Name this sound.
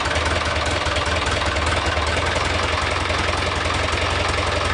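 tractor engine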